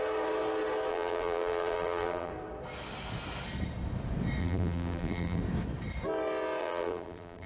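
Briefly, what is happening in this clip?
Norfolk Southern diesel freight locomotive rumbling up and sounding its chord horn at close range.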